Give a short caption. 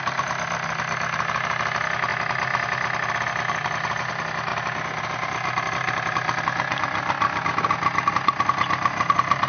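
Small single-cylinder engine of a 2005 Polaris Predator 90 youth ATV idling steadily.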